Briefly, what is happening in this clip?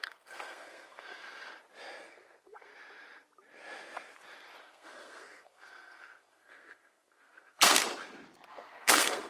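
Duck quacking.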